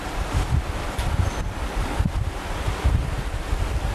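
Low, uneven rumble of microphone and room noise during a pause in speech, with a faint click about two and a quarter seconds in.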